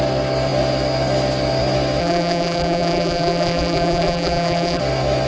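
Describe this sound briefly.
Capsule coffee machine running its brew cycle: a steady hum.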